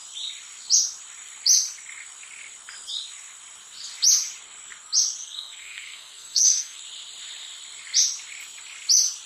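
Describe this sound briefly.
Forest ambience.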